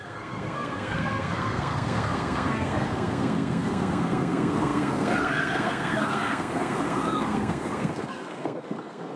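A train on the Vampire suspended roller coaster running through the cutting beneath the track: a loud, steady roar from the train on the steel track that builds in the first second and drops away near the end, with riders' voices around the middle.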